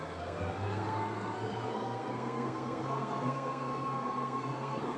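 River cruise boat's engine running under way, its whine rising in pitch over the first second or so and then holding steady, over the rush of water around the hull.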